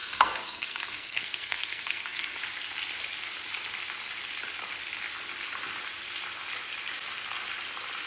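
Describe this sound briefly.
Croaker fish frying in hot oil in a pot.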